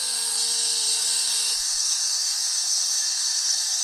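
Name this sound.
meat grinder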